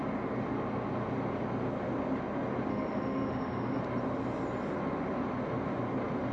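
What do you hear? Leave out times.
An old metal lathe running.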